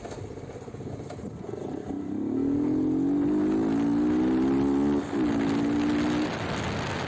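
Yamaha R15 V2's single-cylinder four-stroke engine accelerating under way: the revs climb steadily for about three seconds, drop sharply at an upshift, climb again briefly, then fall away as the throttle eases off.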